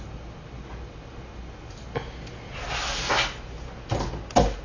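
Handling noise on a table: a short sliding rustle, then two knocks, the second the loudest, over a low steady room hum.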